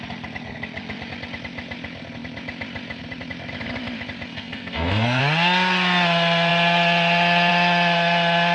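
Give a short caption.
Chainsaw idling.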